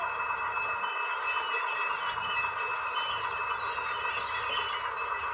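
Model-railway DCC sound from Soundtraxx decoders in a small locomotive and a boxcar, played through their small onboard speakers: a steady running sound with faint, scattered wheel squeals as the train creeps along.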